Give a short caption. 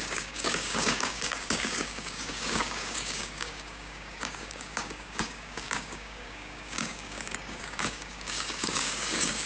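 Black plastic bubble wrap and packing tape crinkling and crackling in irregular bursts as a parcel is pulled open by hand.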